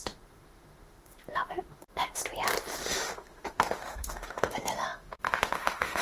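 Soft whispering close to the microphone. Near the end come rapid fingernail taps on a cardboard box held against the microphone.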